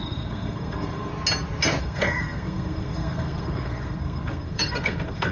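Sharp metallic clicks and clinks in two short groups, from a box spanner turning the nut of a steering-head cone press tool as it draws the lower bearing cone into the motorcycle's head tube, over a low steady hum.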